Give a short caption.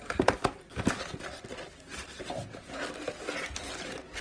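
The packaging of a 2019-20 Panini Illusions basketball mega box being torn and opened by hand: irregular crinkling, crackling and tearing of wrap and cardboard.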